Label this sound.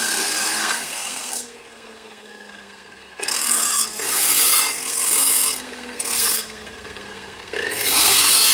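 cut-off saw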